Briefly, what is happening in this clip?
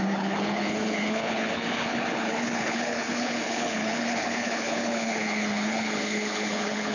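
Garden-class pulling tractor's engine held at full throttle as it drags a weight-transfer sled down the pulling track.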